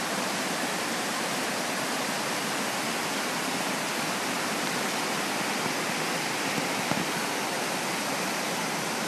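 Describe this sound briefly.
Mountain torrent rushing and splashing over boulders and rapids, a steady, unbroken water noise.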